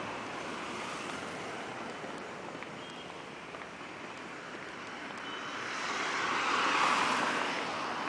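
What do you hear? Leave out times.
City street traffic.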